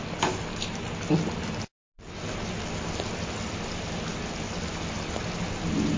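Thick rajma curry simmering in a pan, a steady bubbling, spattering hiss; a wooden spatula knocks against the pan a few times in the first second or so. The sound drops out twice briefly.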